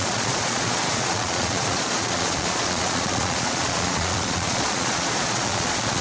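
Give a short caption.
Steady rushing of water pouring over a small drop into a muddy stream.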